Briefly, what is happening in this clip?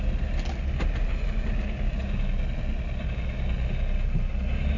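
Off-road vehicle's engine running at low speed, heard from inside the cab while crawling over a rocky trail, with a few sharp knocks and rattles from the body.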